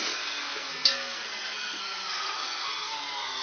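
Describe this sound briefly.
Redstone abrasive chop saw cutting through square steel tube, a loud, harsh grinding.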